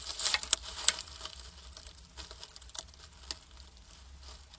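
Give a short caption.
A small rodent rummaging through dry straw bedding, in irregular bursts of crackling rustle with quiet gaps between them.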